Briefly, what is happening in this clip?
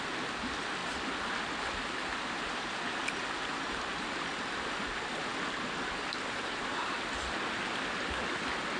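Steady rushing of a rocky stream's flowing water.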